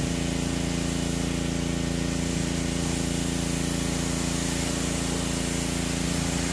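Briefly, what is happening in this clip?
Pressure washer running steadily with a constant motor hum, its wand spraying a hissing jet of water onto a car.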